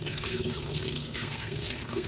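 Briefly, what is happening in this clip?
Kitchen tap running into a sink, with water splashing over hands being rinsed under it.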